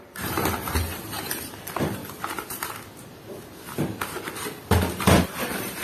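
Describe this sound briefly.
Groceries being unpacked onto a table: a reusable fabric shopping bag rustling, with several sharp knocks as items are set down.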